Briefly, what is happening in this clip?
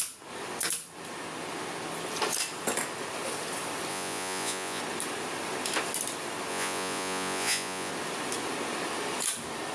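Pneumatic staple gun firing staples through carpet into a wooden boat-trailer bunk board.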